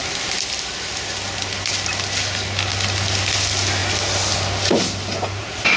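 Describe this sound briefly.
Crackling and scraping of a long-handled garden tool dragged through twiggy leaf mulch and compost.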